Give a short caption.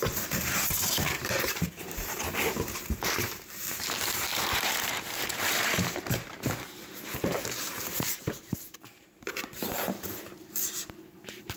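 Cardboard shipping box being opened and unpacked by hand: crinkling, tearing and scraping of cardboard and packing material, with knocks as the boxed knife set is lifted out.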